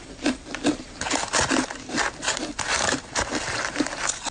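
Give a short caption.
Close-miked crunching and chewing of ice dusted with matcha powder, in bursts of rapid crisp crunches with short pauses between bites.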